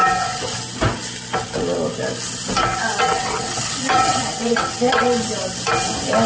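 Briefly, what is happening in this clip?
Sausage sizzling as it browns in a cast-iron skillet, stirred around the pan: a steady frying hiss with frequent sharp clicks and scrapes of the utensil against the iron.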